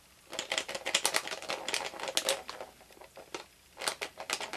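A Hatchimals foil blind bag being shaken, the small plastic figure inside rattling in quick clicks against the crinkly foil, in two bouts with a short pause between. The rattle is listened to as a way of telling whether one figure or two are inside.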